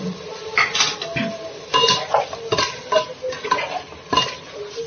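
A spatula stirs chicken pieces in wet masala inside an open pressure cooker pot. Irregular scrapes and knocks against the metal pot start about a second in.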